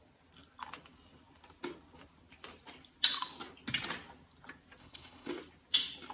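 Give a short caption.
Close-up biting and chewing of tanghulu, fruit skewers coated in a hard candied-sugar shell: scattered crunches and chews.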